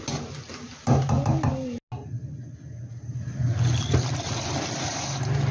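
Chopped vegetables and chicken sizzling in a pan as they are stirred with a spatula, then, after a break, water boiling hard in an aluminium pot with an even hiss that grows fuller about three and a half seconds in as dry macaroni is poured in.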